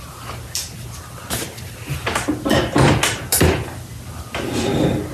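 A series of light clicks and knocks from handling a heat press and its garment, with a brief rustle about five seconds in and a sharper knock at the very end.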